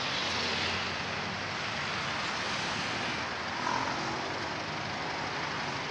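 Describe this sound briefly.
Steady noise of busy road traffic, swelling a few times as individual vehicles pass.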